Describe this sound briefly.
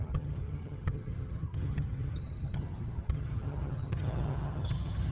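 Basketball dribbled on a hardwood gym floor: a string of thumps at an uneven pace. Short high squeaks of sneakers on the floor come in between.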